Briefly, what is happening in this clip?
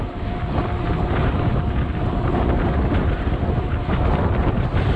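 Wind buffeting the microphone of a camera worn by a mountain biker riding at speed: a loud, steady low rushing.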